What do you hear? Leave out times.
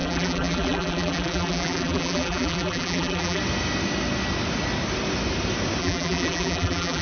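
Steady industrial machine noise, an even rushing whoosh from the CNC router's vacuum pump and electric motor unit running.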